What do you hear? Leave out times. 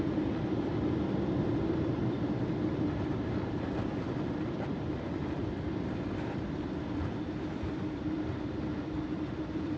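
Cabin noise of an airliner rolling along the runway after landing, heard from inside the cabin: a steady rumble of engines and wheels under a constant low hum.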